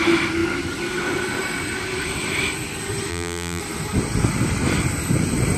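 Waratah double-deck electric train pulling away, its motor hum fading within the first second, leaving a steady low rumble that grows rougher about four seconds in.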